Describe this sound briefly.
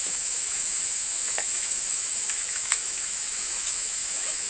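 Rainforest insects droning steadily in a high pitch.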